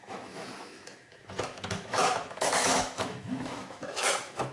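Plastic top cover of a PlayStation 4 being prised along its seam with a knife blade: creaking and scraping of plastic as the cover's clips are worked, in several bursts starting about one and a half seconds in.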